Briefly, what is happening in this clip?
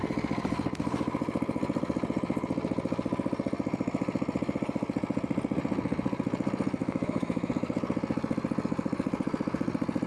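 Walk-behind tractor's engine running steadily with a fast even pulse while it drags spiked rotary weeders.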